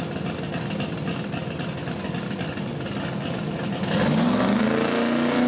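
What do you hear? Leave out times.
Twin-turbo V8 drag car engine idling.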